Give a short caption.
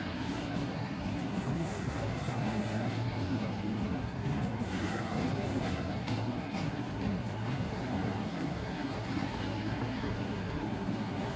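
Double-stack intermodal freight train passing at close range: a steady rumble and rattle of steel wheels on rail as the loaded well cars roll by, with faint high wheel squeal coming and going.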